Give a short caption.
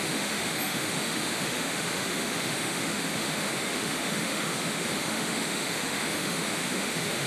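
Steady rushing of a mountain stream's water, an even wash of noise without pauses.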